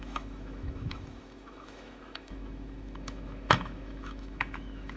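Scattered small plastic clicks of a computer mouse's shell being worked apart by hand, its top cover being unhooked from the base; the loudest click comes about three and a half seconds in.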